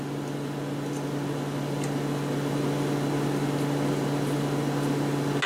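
Steady low hum with a faint hiss underneath, and one sharp click near the end.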